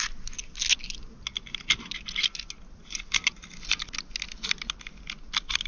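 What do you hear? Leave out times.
Brass pistol cartridges being pressed one by one into a single-stack 1911 pistol magazine. They make a quick run of sharp metallic clicks and short scrapes as each round snaps under the magazine lips.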